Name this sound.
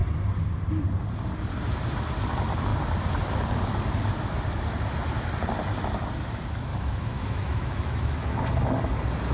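road traffic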